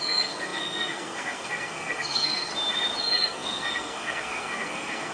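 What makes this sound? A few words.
chickadee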